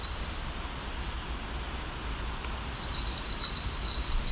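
Steady low rumble of traffic on the road bridge overhead, with an insect's thin high trill briefly at the start and again from about three seconds in.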